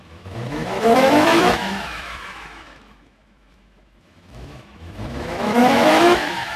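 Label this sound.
car engine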